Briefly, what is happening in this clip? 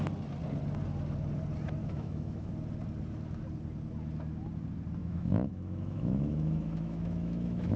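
Vintage Alvis car engines running at idle.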